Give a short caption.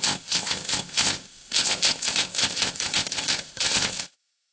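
Mechanical typewriter typing.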